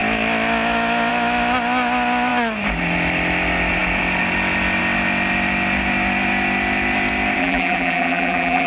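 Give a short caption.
Formula Junior single-seater race car engine heard from the onboard camera at full throttle.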